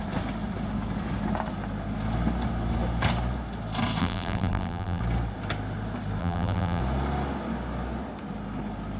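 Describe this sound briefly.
JCB 3DX backhoe loader's diesel engine working, its pitch going up and back down several times as the front bucket pushes dirt and rock.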